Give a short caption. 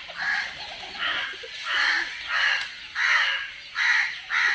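Birds calling in a tree canopy.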